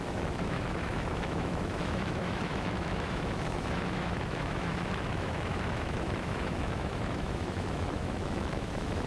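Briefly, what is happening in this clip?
A quadcopter drone's motors and propellers running in steady flight, heard through its onboard camera's microphone as a loud, even buzz with wind noise.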